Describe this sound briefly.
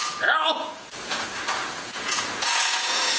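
Hand tools and metal hardware clattering and rattling as they are handled and rummaged through.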